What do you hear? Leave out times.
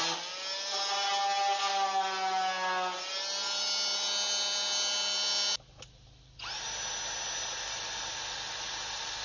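A cordless drill with a step bit runs at speed as it bores through the wall of a plastic electrical enclosure.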